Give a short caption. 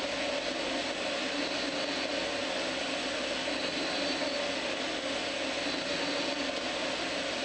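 Arduino-controlled metal lathe turning a steel axle under coolant: a steady machine drone with a held hum and a high whine.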